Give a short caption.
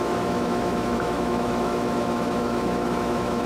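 Steady electrical hum made up of several even tones.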